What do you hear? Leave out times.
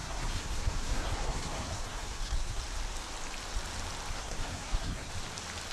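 Freezing rain falling in a steady hiss and patter, over a heavy low rumble that swells and fades.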